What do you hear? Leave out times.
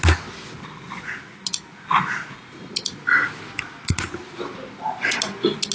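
Computer mouse clicks and keyboard keystrokes.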